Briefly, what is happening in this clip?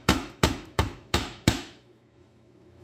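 Small hammer knocking pins into the internal shift linkage of a Tremec TR3550 transmission.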